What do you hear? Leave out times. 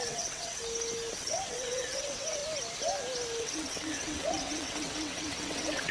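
Forest nature recording.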